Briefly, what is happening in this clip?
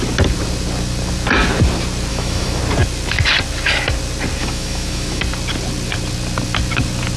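Wooden frame parts being fitted and clamped together, with scattered light clicks and knocks.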